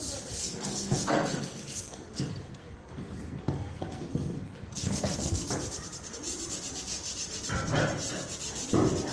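Hand rubbing down of a cast-iron sewing machine body casting, quick back-and-forth scraping strokes, several a second, easing off in the middle and picking up again. A few dull knocks of the casting being shifted come in between.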